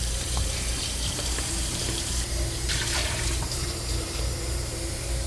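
Kitchen faucet running a steady stream of water. It is turned on right at the start and shut off shortly before the end.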